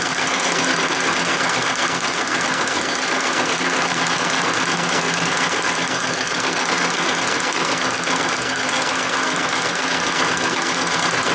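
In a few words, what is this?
sewing machine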